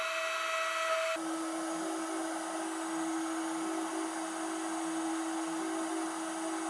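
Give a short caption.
CNC milling machine's spindle running steadily with an end mill cutting an aluminium plate: a steady whine over a cutting hiss. The pitch and tone shift abruptly several times.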